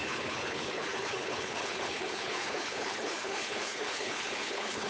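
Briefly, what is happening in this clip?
GE C44-9W locomotive's multi-chime air horn sounding for a grade crossing: a long blast, a short one.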